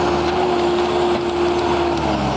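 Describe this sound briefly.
New Holland L225 skid steer loader's diesel engine running hard under load as it pulls a tree stump.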